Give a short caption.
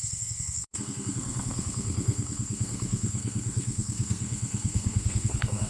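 A small engine running steadily at idle, a rapid, even throb.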